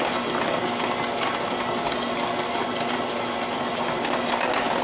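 Electric hand mixer running steadily on its lowest speed, its beaters mixing icing sugar into chocolate buttercream, with a few light clicks along the way.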